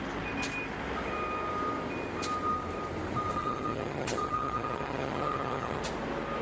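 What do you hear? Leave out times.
Heavy diesel snow-clearing machinery running: a motor grader's engine rising in pitch as it revs.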